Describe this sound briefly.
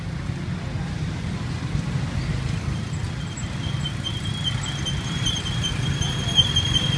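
Street traffic noise: a steady low rumble.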